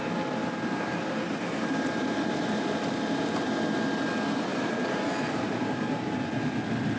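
Diesel air heater running steadily at full burn: a continuous whirring rush from its combustion blower and burner, with a few faint steady tones.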